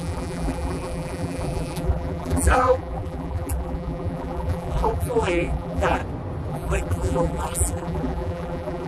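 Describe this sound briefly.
Steady low rumble of a car in motion, heard inside the cabin.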